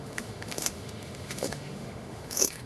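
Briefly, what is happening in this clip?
Footsteps over rubble and debris.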